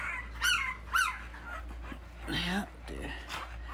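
Two-week-old micro exotic bully puppies crying: short high-pitched whimpers and squeals that slide up and down, several in the first second and a half.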